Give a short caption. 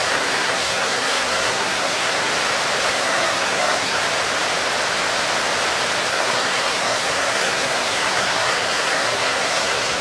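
Heavy rain falling steadily: a dense, even wash of rain noise that does not change in level.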